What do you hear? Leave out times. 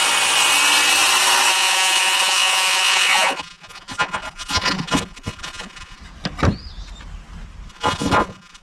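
Circular saw cutting through a plywood sheet.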